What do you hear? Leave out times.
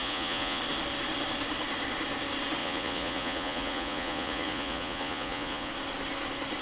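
JR East 701 series 5500 subseries electric train running at speed, heard from inside the car. Steady wheel-and-rail rumble carries through, under a steady hum from the traction equipment.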